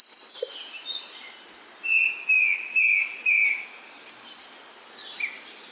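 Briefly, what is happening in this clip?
Several birds chirping and singing in overlapping high-pitched rapid trills and short notes, with two brief lulls along the way.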